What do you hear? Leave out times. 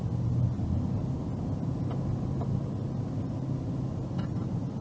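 Car's engine and road noise heard from inside the cabin while driving, a steady low drone that swells and eases slightly with the road.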